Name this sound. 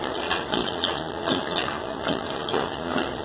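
swallowing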